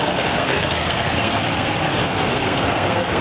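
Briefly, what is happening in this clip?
Street traffic: a steady din from the engines of scooters, motorcycles and auto-rickshaws.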